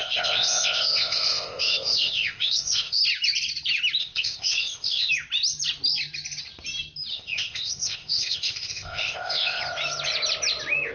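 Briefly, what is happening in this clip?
Birds chirping and twittering rapidly and continuously.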